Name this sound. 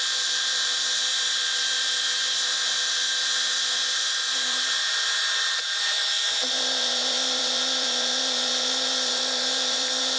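milling machine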